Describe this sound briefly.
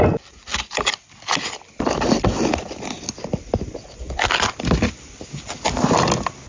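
Clicks, taps and metal clatter of a BRS remote-canister camp stove being unfolded and handled on a wooden picnic table: pot-support arms and legs snapping out and the fuel hose being fitted.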